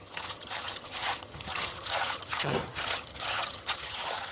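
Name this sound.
knife chopping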